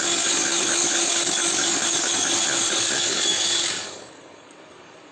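Electric hand mixer running steadily, its beaters whirring through thick chocolate cookie batter in a bowl; the motor stops about four seconds in.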